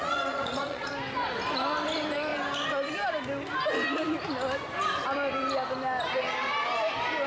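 A basketball dribbled and bouncing on a gym's hardwood court during play, with voices of spectators in the stands going on throughout in the echoing gymnasium.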